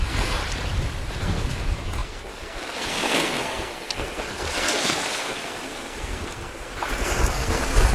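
Lake water splashing and washing around a canoe in the shallows, rising and falling in swells of hiss every couple of seconds, with wind buffeting the microphone at times.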